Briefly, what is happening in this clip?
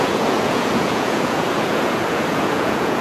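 Small surf breaking and washing up a sandy beach.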